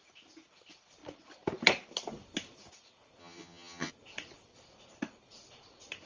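Light clicks and knocks of the hard plastic star lamp shell being handled and its front cover fitted onto the base. There is a quick cluster of clicks about one and a half to two seconds in, then a few single clicks.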